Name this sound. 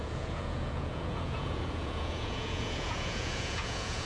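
engine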